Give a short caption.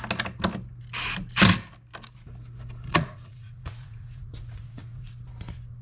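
A cordless impact driver runs in short bursts on a screw at the gas-strut mount, among clicks and knocks of the strut and plywood table being handled.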